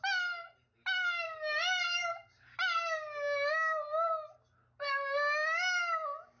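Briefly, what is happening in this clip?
Boston terrier howl-singing.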